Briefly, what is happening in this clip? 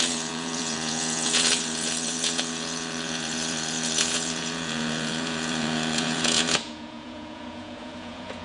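Lincoln Power MIG 360MP pulsed MIG arc welding a T joint in 3/16-inch steel with .045 wire and 90/10 argon-CO2 gas.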